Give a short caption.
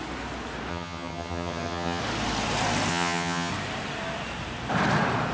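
Road traffic on a street: vehicles driving past.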